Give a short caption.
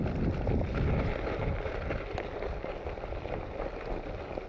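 Riding noise from a moving bicycle: tyres rolling on the road and wind on the microphone, a steady, uneven rumble with a few faint clicks.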